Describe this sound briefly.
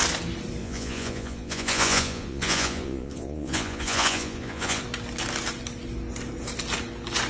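Tint brush stroking hair lightener down a hair slice laid on a sheet of foil, with soft, irregular brushing scrapes and light crinkles of the foil. A faint steady hum sits underneath.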